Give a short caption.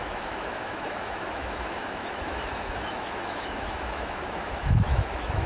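Steady rushing of flowing water.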